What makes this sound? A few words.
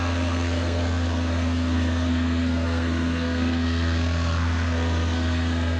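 aircraft engine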